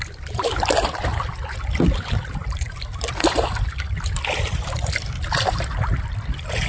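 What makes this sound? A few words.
paddle strokes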